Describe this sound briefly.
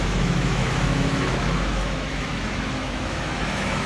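Road traffic rumbling steadily, with vehicle engines swelling and fading as they pass.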